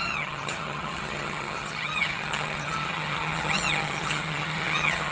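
Newborn kittens mewing: four short, high-pitched cries that each rise and fall, one every second or two.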